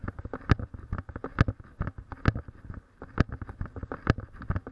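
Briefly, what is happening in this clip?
Footsteps of someone walking on a concrete sidewalk, heard through a camera worn by the walker.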